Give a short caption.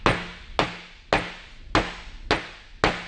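Small mallet knocking wooden chair slats, driving their friction-fit joints home into the frame.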